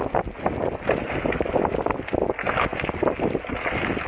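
Wind buffeting the microphone of a fast-moving camera, with irregular knocks and crackles from riding over a rough dirt trail.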